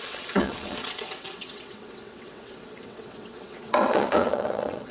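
Frog-leg stew poured from a stainless-steel saucepan into a pan of vegetables: a metal knock about half a second in, a faint slosh of liquid, then a loud metal clank that rings on briefly about four seconds in.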